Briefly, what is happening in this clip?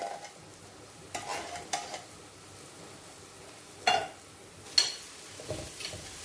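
Metal spoon clinking and scraping against a tin can as thick coconut cream is scooped out into a wok of frying spice paste, with a faint sizzle underneath.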